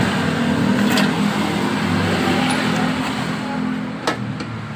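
A motor vehicle engine running steadily in the background and gradually fading, with two sharp clicks, about a second in and near the end.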